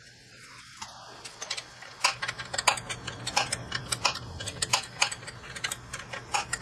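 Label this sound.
wrench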